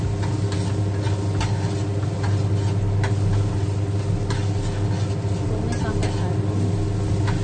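Minced garlic sizzling in oil in a stainless steel wok, stirred with a metal spatula that scrapes and clinks against the pan at irregular moments, over a steady low hum.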